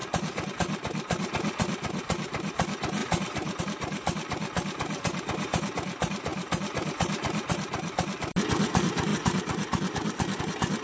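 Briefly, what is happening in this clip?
Sekiya Nouki 'Best' single-cylinder, hopper-cooled kerosene stationary engine running steadily, a rapid even beat of firing strokes.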